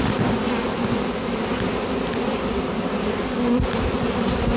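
Honeybee swarm buzzing steadily, a dense hum of many wings, with bees at the hive box entrance fanning to call the rest of the swarm in. A couple of soft low thumps, the clearest nearly four seconds in.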